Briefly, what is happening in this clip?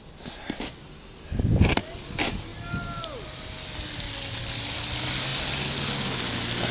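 Street traffic passing.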